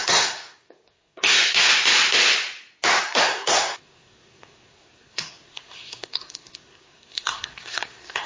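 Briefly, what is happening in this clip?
Kitchen food-preparation sounds: scattered taps and clicks of utensils and containers.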